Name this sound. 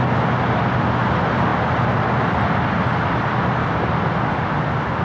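bird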